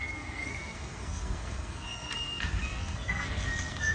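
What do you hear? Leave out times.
Cockatiel whistling a series of short, clear notes, several stepping or gliding upward, with a few brief sharp rustles in between.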